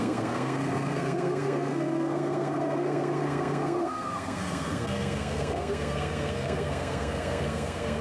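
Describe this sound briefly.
Off-road trial 4x4 special's engine revving hard under load as it climbs a steep dirt slope.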